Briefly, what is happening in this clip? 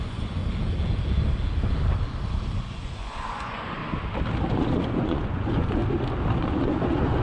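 Wind rushing over the camera microphone as a BMX bike rolls along concrete paths and a plank boardwalk.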